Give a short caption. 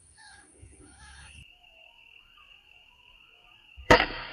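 Air rifle shots.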